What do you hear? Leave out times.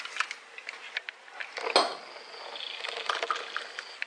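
Kitchen utensils clicking and scraping against a saucepan of hot milk while it is stirred and poured into a glass.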